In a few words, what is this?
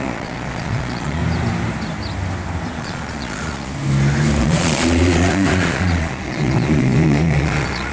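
vehicle engine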